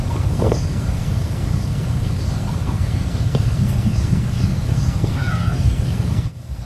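Outdoor ambience: a low rumble that drops away about six seconds in, with faint, scattered bird chirps and calls over it.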